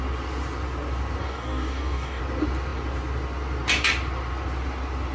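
Steady low hum of a kitchen, with two quick clinks of metal kitchenware close together about three and a half seconds in. Oil heating quietly in an aluminium kadai on a gas stove, not yet sizzling.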